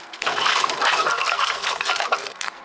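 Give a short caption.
Split firewood knocking and clattering on gravel as it is handled and pulled from a mesh bag.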